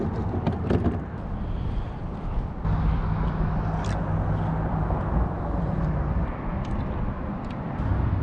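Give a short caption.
Steady rumble of road traffic from the highway bridge alongside.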